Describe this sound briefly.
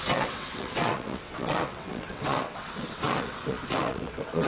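Nickel Plate 2-8-4 Berkshire steam locomotive working slowly.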